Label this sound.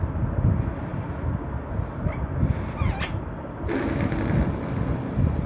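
parakeet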